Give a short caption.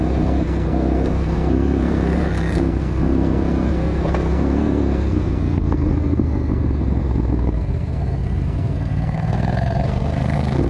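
Engine of a Yamaha sport quad running under way, its pitch rising and falling with the throttle.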